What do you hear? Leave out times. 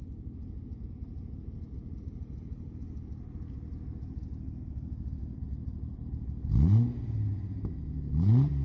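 Datsun 280Z's fuel-injected L28 straight-six idling through glasspack mufflers.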